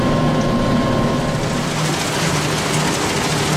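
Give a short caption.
Tractor engine running steadily under load while driving a Hesston PT-10 pull-type mower-conditioner through tall weeds and grass.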